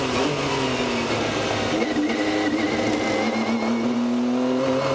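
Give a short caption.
Onboard sound of an LMP2 prototype race car's engine.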